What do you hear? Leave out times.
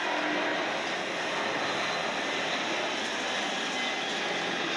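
Boeing 777 jet engines at takeoff power as the airliner lifts off and climbs away, a steady loud rushing noise.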